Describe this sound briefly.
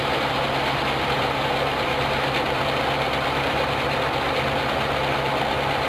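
Steady machinery drone with a constant low hum and no distinct knocks, typical of shipboard machinery running on a warship's deck.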